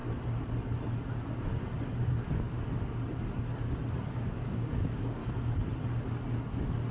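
Boat engine running at a steady low drone while under way, with a constant rush of wind and water over it.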